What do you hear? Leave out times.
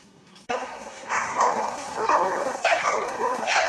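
A dog barking and whining in short repeated calls.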